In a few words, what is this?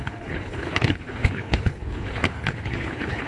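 fireworks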